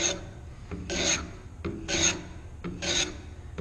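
Block plane taking short shaving strokes along the corner of a wooden board, five strokes about a second apart, each a brief hiss. These are the first 45-degree cuts that start a rounded edge.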